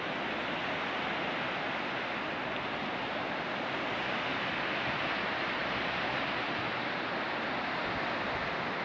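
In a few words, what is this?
surf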